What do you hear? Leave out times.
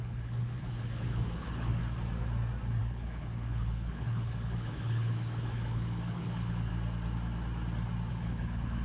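CrossCountry Voyager diesel multiple unit drawing slowly into the platform, its underfloor diesel engines running with a steady low drone.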